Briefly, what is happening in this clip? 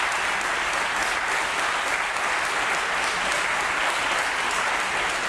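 Audience applauding steadily, a long, even stretch of clapping from a full room.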